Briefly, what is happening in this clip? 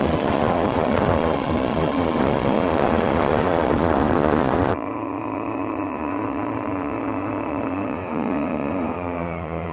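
Quad bike engines running and revving as they are ridden over sand, the engine note rising and falling again and again, over a steady rush of wind noise.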